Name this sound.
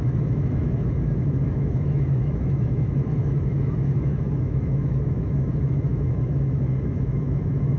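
jet engine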